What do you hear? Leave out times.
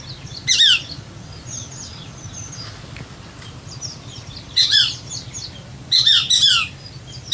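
Birds calling from the trees: several loud, high calls that fall quickly in pitch, coming singly and in short groups, with fainter chirps between them.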